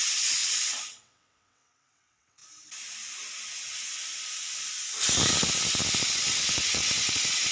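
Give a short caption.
Pressure cooker whistle valve blowing off steam: a loud, steady hissing whistle as the weight lifts. It happens in three long blasts, each swelling from a rising hiss to full strength.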